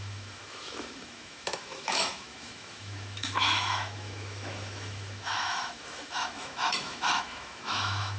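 Metal fork and spoon clinking against a ceramic plate and bowl during a meal of instant noodles, with a few sharp clicks, the loudest about two seconds in. These are followed by a run of short, hard breaths through an open mouth.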